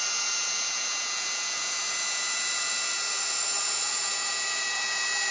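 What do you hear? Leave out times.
Rotor of a Boeing 737 vertical gyroscope spinning down after its power is cut.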